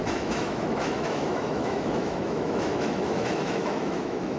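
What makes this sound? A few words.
subway train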